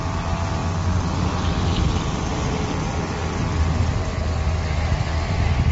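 Motorized backpack crop sprayer's small engine running steadily at a distance, a faint hum, over an uneven low rumble.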